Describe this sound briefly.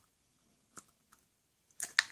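Hands working a hollow plastic surprise-egg capsule: clusters of sharp plastic clicks and creaks.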